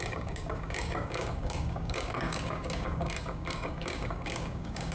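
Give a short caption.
Hand ratchet clicking in repeated strokes as bolts are run down.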